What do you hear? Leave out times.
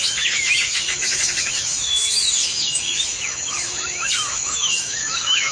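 Tropical rainforest ambience: a steady high insect drone under many overlapping bird chirps and whistled calls.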